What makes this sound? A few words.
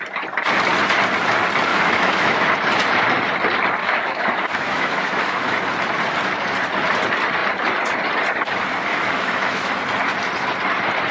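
rain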